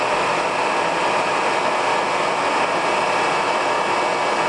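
Lagun FTV-2S vertical mill running under its Servo II CNC control, the spindle turning at 2100 RPM while the servo-driven table feeds in a straight line: a steady mechanical whir with an even hum.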